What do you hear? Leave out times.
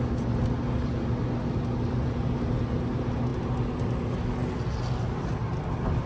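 Inside the cabin of a Mercedes-Benz car at speed: steady engine drone with road and wind rumble.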